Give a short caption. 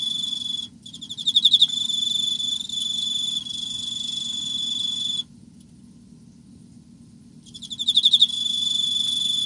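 Male Emma field cricket (Teleogryllus emma) singing.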